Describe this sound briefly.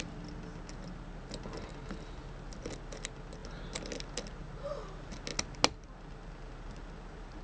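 Lock pick scraping and clicking against the pin tumblers of a 5-pin Schlage lock cylinder held under tension.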